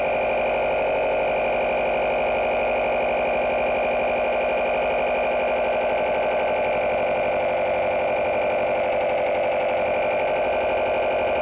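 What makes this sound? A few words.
air compressor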